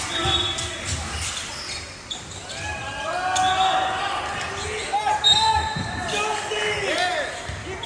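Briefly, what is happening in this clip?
Basketball dribbled and bouncing on a hardwood court at intervals, with players' and spectators' voices and calls going on throughout, echoing in a large hall.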